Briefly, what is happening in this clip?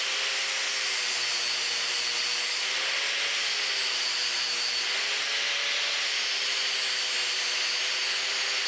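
Bosch Professional angle grinder with a flap disc grinding a metal bar to smooth it, its motor whine wavering up and down in pitch over a steady grinding hiss.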